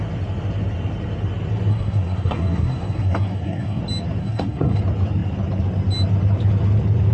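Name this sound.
boat engine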